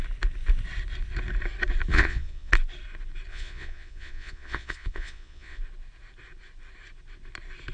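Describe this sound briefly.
Wind buffeting the microphone of a pole-held action camera and skis scraping and hissing over snow while skiing downhill.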